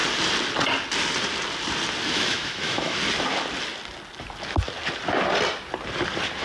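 Rustling and crackling of household trash and debris with scattered light knocks, and one sharp knock a little over four seconds in.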